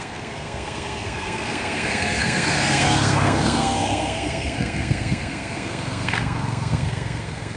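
A motor vehicle passing by, its engine and tyre noise growing to its loudest about three seconds in and then fading away.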